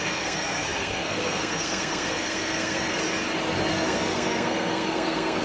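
Steady mechanical whir and hum of running shop machinery, with a constant low tone, growing slightly louder about three and a half seconds in.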